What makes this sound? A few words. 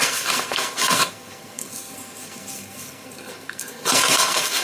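spoon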